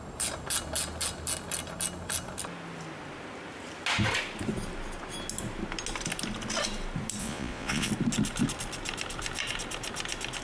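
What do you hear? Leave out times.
A 12 mm wrench working the bolts of a driveshaft's rear U-joint flange: two runs of rapid, even ratcheting clicks, with metal clinks of the wrench and a jammed screwdriver against the joint and several louder knocks.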